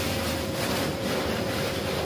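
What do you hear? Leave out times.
Thin plastic bags rustling and crinkling as green chillies are bagged by hand.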